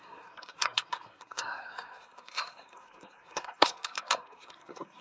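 Plastic blister packaging crackling and snapping as a clip-on car air freshener is worked out of it, a string of irregular sharp clicks that bunch up about three and a half seconds in.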